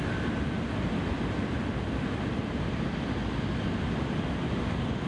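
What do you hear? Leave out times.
Tokaido Shinkansen train running at speed, a steady, dense rumble heard from inside the passenger car while it runs through a tunnel.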